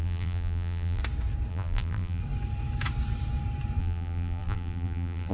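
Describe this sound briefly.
Passenger train carriage on the move, heard from inside: a steady low rumble with a faint steady whine and occasional light clicks and knocks.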